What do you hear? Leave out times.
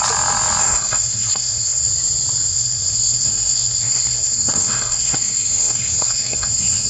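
Steady high-pitched insect chorus droning in two pitches throughout.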